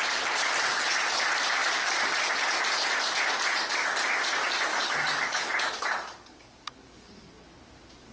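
Audience applauding, starting right away and lasting about six and a half seconds before fading out quickly.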